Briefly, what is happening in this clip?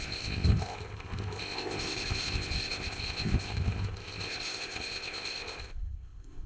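Clicker of a Penn 130 big-game reel ratcheting rapidly as line pays out behind a bait tossed over the side.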